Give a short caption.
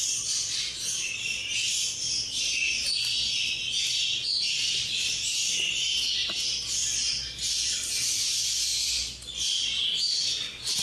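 Flat plastic basket-weaving wire rubbing and squeaking against the woven plastic strands as it is pulled through the weave and wound around the handle, in uneven high-pitched scratchy spells with a few light clicks.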